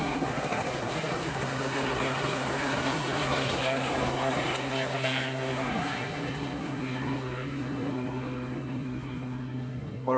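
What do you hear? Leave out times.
Light helicopter running and flying off.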